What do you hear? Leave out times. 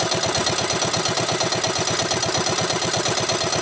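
Small outrigger fishing boat's engine running steadily, a fast even chugging that stays the same throughout.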